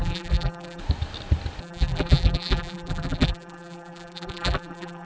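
Computer keyboard typing: a run of irregular keystrokes for about four seconds.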